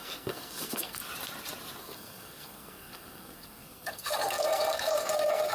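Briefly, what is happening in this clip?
Liquid poured from a plastic bottle into the filler of a model steam locomotive's side tank.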